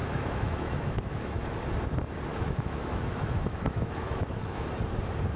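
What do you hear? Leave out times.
Steady wind buffeting the microphone over the low rumble of a moving vehicle, with a faint steady hum underneath.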